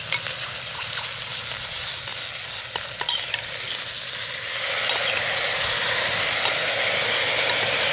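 Salmon fillets sizzling in hot oil in an electric wok, a steady hiss with scattered sharp pops and clicks. The sizzle grows louder about halfway through, as a soy-based sauce is spooned into the pan.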